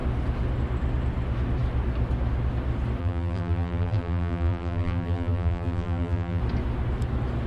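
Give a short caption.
Ferry underway.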